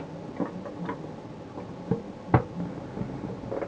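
Handling sounds from the plastic case of a Plessey PDRM 82 survey meter being turned in the hands: a few faint clicks and one sharp click about two and a half seconds in, over low room hiss.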